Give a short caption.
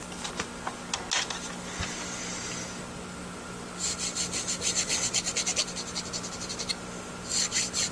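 Small needle file scraping the tip rail of a saxophone mouthpiece in short runs of quick strokes, reshaping the rail from the outside where it is too thin. A few sharp clicks come from handling the file and mouthpiece.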